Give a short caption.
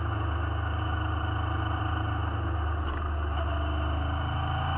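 Kawasaki Vulcan S parallel-twin engine running under way, heard from the rider's position, steady for most of the time.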